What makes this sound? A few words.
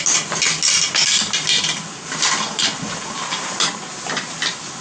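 plastic toy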